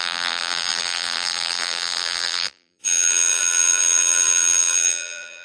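A loud rushing noise for about three seconds cuts off suddenly. After a brief gap, a bell rings with many steady tones and slowly fades away.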